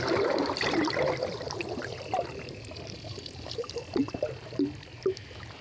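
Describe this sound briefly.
Underwater hydrophone recording of a dense, irregular run of clicks and pops with a faint buzzing of several pitches at once, like drowning crickets, which the recordists believe is dolphins communicating.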